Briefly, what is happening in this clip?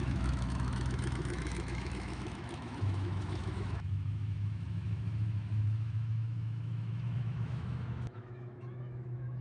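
Loud, deep engine rumble of drag cars driving past one after another, with revving.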